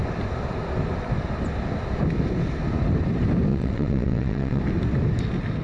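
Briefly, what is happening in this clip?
Distant Boeing 787-9 airliner passing overhead: the steady, low rumble of its GEnx turbofan engines, mixed with wind noise on the microphone.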